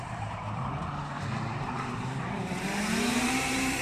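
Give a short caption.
Two drift cars sliding in tandem, engines revving up and down while their tyres squeal.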